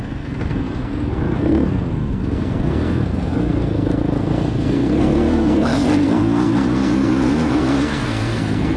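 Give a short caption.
KTM 450 SX-F motocross bike's single-cylinder four-stroke engine being ridden hard.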